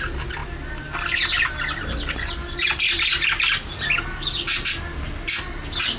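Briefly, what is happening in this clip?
Budgerigars chirping and chattering, short high calls coming thick and fast.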